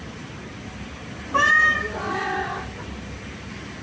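A domestic cat gives one drawn-out meowing cry, about a second and a half long, that starts high and loud and then drops lower, during a tense standoff between a courting tomcat and a female.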